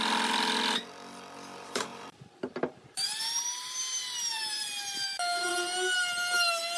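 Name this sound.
trim router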